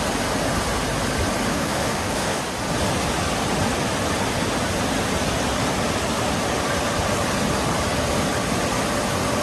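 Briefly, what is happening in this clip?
Murietta Falls, a seasonal waterfall about 100 feet high, running at full flow after storms: a steady, unbroken rush of falling water heard close to its base.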